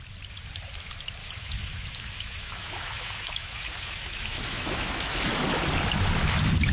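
Water sound, a steady rushing hiss with scattered small drips, fading in gradually from silence. A low steady hum joins it in the second half.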